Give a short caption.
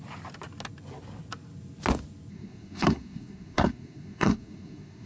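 A few faint ticks.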